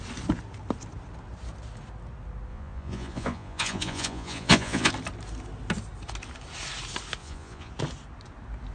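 Things being handled and shifted about in an old wooden trunk: scattered knocks and clicks of objects against wood, the loudest two about four seconds in, with a stretch of rustling about three-quarters of the way through.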